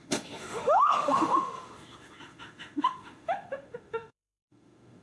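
A sharp smack as the kitten swats at the face bent over it, followed by a short startled cry that rises and falls. Then a run of choppy laughter, falling in pitch.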